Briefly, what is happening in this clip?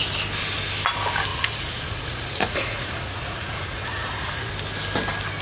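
Soup being ladled: a metal ladle knocks a few times against the aluminium pot and the ceramic bowl.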